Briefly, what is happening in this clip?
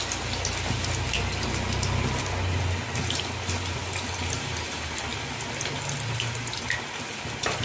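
Minced-mutton balls deep-frying in hot groundnut oil in a kadai: a steady bubbling sizzle with scattered crackles and pops.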